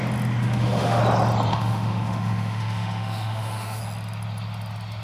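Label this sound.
vehicle engine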